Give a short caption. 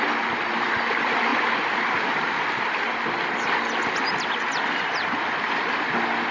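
Flowing canal water rushing and splashing steadily around a man wading and swimming through it, churned up by his body.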